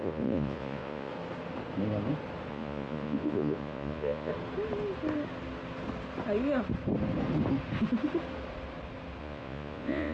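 A hen making a series of short, low clucking calls, bunched in a few runs, with a few sharp taps among them.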